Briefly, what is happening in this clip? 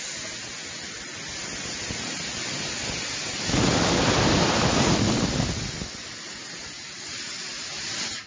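A pair of Quarry Hunslet narrow-gauge steam locomotives hissing steam from their open cylinder drain cocks.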